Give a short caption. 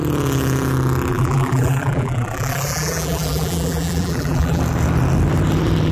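2002 Ford Mustang GT's 4.6-litre two-valve V8 on an uncorked exhaust (X-pipe, with cats, mufflers and resonator removed), accelerating and revving on the road. Its pitch rises and falls through the gears.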